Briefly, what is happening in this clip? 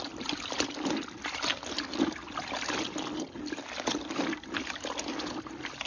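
Water sloshing and trickling in a plastic bucket as gloved hands squeeze and rinse a freshly dyed cloth, wringing the excess dye out in irregular squelches and splashes.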